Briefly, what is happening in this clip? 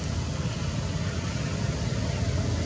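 Steady low engine rumble with a hiss above it, as of a motor vehicle running, with no distinct events.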